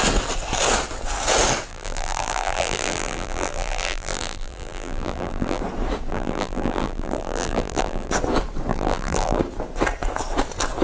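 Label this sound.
ice eating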